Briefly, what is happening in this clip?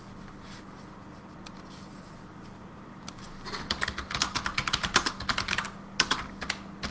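Typing on a computer keyboard.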